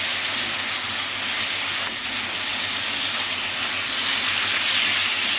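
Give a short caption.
Daikon radish steaks frying in a nonstick pan, sizzling steadily in a shallow layer of sauce.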